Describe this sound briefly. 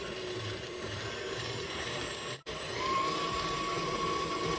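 Electric stand mixer running, its beater churning flour, egg and milk into bread dough in a stainless steel bowl.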